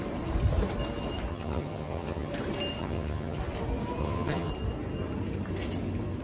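Railway station ambience: a steady low rumble typical of trains in the station, with two short thumps, about half a second in and a little past halfway, and faint short beeps now and then.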